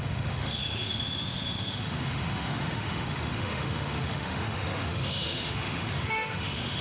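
Steady roar of busy road traffic: engines and tyres of passing motorcycles, autorickshaws and buses. Brief high-pitched tones come about a second in and again near the end.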